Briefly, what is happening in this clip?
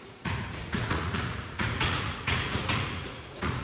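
A basketball bouncing on a hardwood gym court in irregular thuds during play.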